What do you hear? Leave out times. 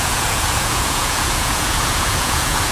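Fountain water splashing steadily, a ring of arching jets and a tiered centre fountain falling into the basin, with a low rumble underneath.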